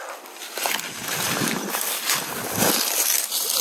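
Footsteps rustling and crunching through dry grass and leaf litter, several uneven steps about one to two a second.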